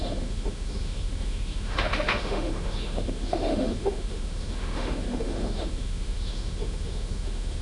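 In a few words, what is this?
pigeon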